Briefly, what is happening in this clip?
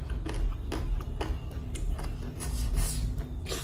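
A person biting and chewing mouthfuls of som tam (shredded green papaya salad) wrapped in fresh lettuce leaves, close to the microphone: crisp crunching bites and wet chewing.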